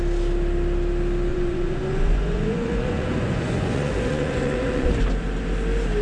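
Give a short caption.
Backhoe loader diesel engines held at about 1500 rpm, heard from inside the cab during a front-loader lift test.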